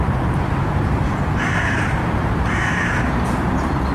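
A bird giving two harsh calls, each about half a second long and about a second apart, over a steady low background noise.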